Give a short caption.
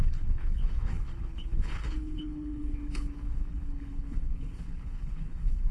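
City bus under way: steady low engine and road rumble with a drivetrain whine that wavers in pitch.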